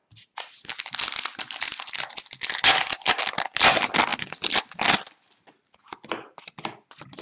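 The wrapper of an Upper Deck 2021-22 Hockey Extended Series retail card pack being torn open by hand, crinkling and tearing for about four seconds. After that come lighter, scattered rustles and clicks as the cards are slid out and handled.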